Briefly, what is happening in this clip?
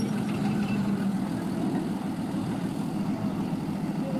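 Leopard 2SG main battle tank's V12 diesel engine running steadily in a low, even drone, with faint voices of onlookers.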